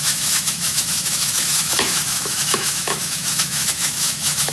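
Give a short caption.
Plastic-bag-covered hands pressing and smoothing raw spiced minced beef flat in a non-stick frying pan: a steady crinkly rustle and squish of plastic on wet mince, with a few sharp clicks, over a low steady hum.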